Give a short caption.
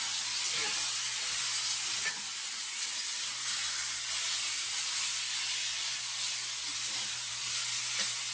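Marinated boneless chicken thigh pieces sizzling in hot oil in a stainless steel skillet. They are stirred and turned with a wooden spoon and a stainless steel spatula, which now and then knock and scrape against the pan.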